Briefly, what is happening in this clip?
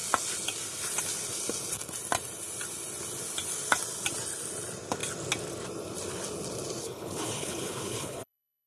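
Chopped shallots, garlic and green chillies sizzling as they fry in a steel pan, with a slotted metal spatula scraping and clicking against the pan as they are stirred.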